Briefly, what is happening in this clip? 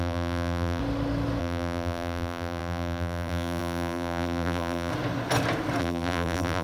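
Caterpillar tracked excavator's diesel engine running steadily under load while it digs, with a steady drone.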